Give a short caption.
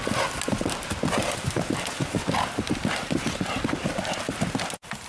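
Hoofbeats of two young Thoroughbred fillies cantering one behind the other on a dirt track, a rapid drumming of strikes.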